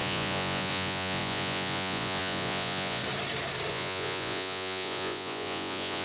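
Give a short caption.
Freight train horn sounding a long chord.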